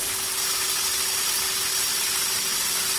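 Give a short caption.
Small brushless motor under FOC control from an L6234 driver, spinning to a commanded position: a steady hissing whir that starts and stops abruptly.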